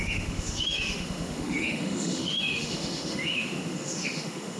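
A small bird calling over and over, short chirps that step down in pitch, repeating about once a second, over a low background rumble that fades away a couple of seconds in.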